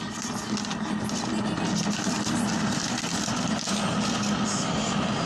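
Paper instruction leaflet crackling and rustling as it is handled and unfolded, over a steady low hum.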